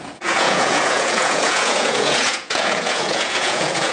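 Skateboard wheels rolling over rough paving and concrete, a steady gritty roll that cuts out abruptly about half a second in and again near three seconds.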